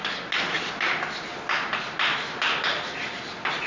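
Chalk writing on a blackboard: an irregular run of about ten short tapping, scratchy strokes, each sharp at its start and quickly fading.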